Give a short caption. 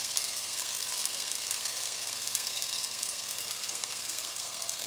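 Electric skillet sizzling steadily as blended cream sauce is poured over the hot fettuccine.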